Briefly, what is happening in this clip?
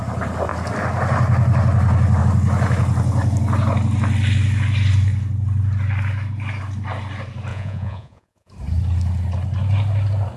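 1983 Dodge D150 pickup's swapped-in 360 V8, running through open headers with no exhaust, revving up and down as the truck slides around in snow.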